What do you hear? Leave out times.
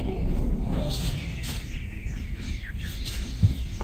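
Outdoor ambience: birds chirping and calling.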